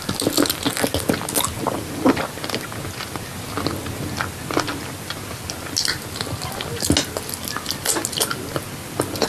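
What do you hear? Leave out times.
Close-miked eating of chicken feet in curry sauce: irregular small crunches, clicks and crackles of biting and chewing the skin and cartilage off the bones, coming off and on throughout.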